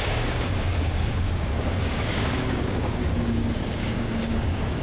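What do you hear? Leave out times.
Double-stack intermodal container train passing close by: a steady rumble and clatter of the cars' wheels on the rails.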